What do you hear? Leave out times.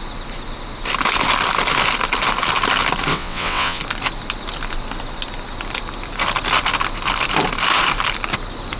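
Crinkling and rustling of something being handled, in bursts.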